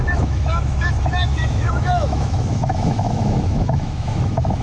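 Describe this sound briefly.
Motorboat engine throttling up as the boat gets up on a plane.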